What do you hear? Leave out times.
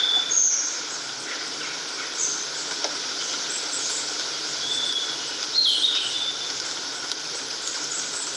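Outdoor ambience: a steady rushing noise with scattered short, high bird chirps.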